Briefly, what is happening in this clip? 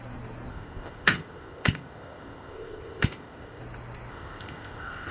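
Computer keyboard being used.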